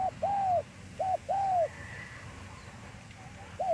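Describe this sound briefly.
Spotted doves cooing close by: short arched coos in twos and threes, repeated over and over.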